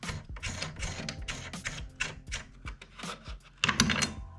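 A hand working at the nut on an old tub faucet's copper supply shank under the tub deck: irregular small metal clicks, taps and rubbing, with a sharper knock about three and a half seconds in.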